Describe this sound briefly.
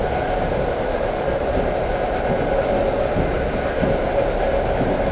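Electric commuter train running at speed, heard from inside the carriage: a steady rumble of wheels on the rails with a constant hum and scattered light knocks.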